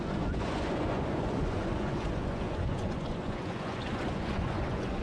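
Sea waves washing in and surging through a rocky tide-pool channel, a steady rushing wash with wind rumbling on the microphone.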